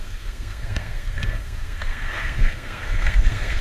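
Skis hissing and scraping over snow as the skier slides downhill, with wind rumbling on the action camera's microphone. A few sharp clicks and knocks come through, and the snow hiss grows stronger in the second half.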